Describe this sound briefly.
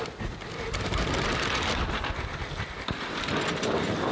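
Wind rushing on the microphone at the bow of a sailing yacht under sail, with the headsail's cloth flapping and knocking now and then as it luffs.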